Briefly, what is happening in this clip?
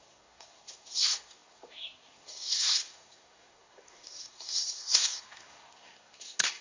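Dry papery onion skins being peeled off by hand and with a small knife.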